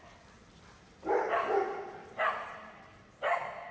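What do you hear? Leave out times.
Dogs barking.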